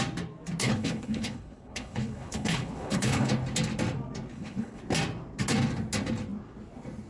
Sound effects > Objects / House appliances
DOORCab-Samsung Galaxy Smartphone, CU Metal Mailbox, Open, Close 01 Nicholas Judy TDC
A metal mailbox opening and closing. Recorded at Lowe's.
foley, mailbox, Phone-recording, metal, open, close